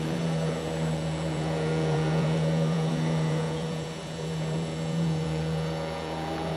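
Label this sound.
engine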